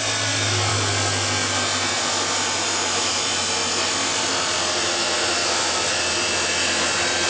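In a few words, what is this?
chop saw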